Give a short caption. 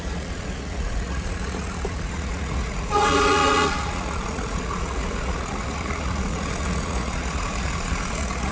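Nilgiri Mountain Railway train running, heard from an open carriage window as a steady rumble and wind.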